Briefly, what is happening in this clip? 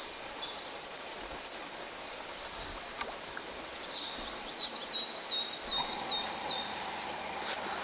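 Songbirds singing, with many short trilled phrases repeated over and over against quiet outdoor ambience.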